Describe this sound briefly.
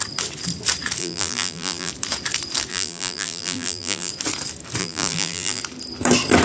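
A plastic bubble mailer being handled and torn open by hand.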